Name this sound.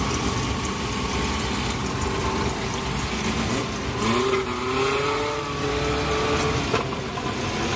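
race car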